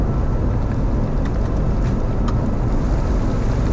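Steady rush of airflow and engine noise inside the cockpit of a Bombardier Global 6000 business jet on final approach in rain, with a faint steady tone and a couple of faint ticks.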